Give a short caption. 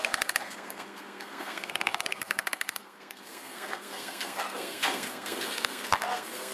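Ball-peen hammer tapping on steel bearing housings, in quick runs of light metallic strikes mixed with single harder knocks and ringing.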